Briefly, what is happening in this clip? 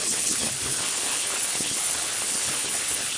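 Handheld angle grinder running continuously.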